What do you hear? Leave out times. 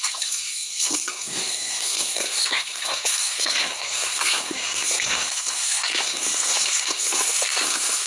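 Rubber boots tramping through tall, wet grass.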